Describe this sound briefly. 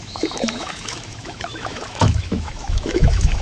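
Kayak being paddled: water swishing with the paddle strokes over a steady wash of noise, with irregular low thumps against the boat.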